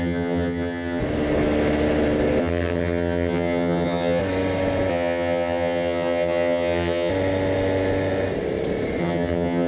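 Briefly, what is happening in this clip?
Vespa PK scooter's two-stroke single-cylinder engine running under way, heard close up with wind on the microphone. Its pitch holds steady between several sudden steps as it changes gear.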